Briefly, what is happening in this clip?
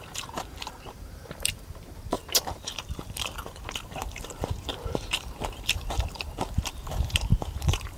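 A man eating duck larb close to the microphone: chewing with many sharp crunches, irregular and spread throughout.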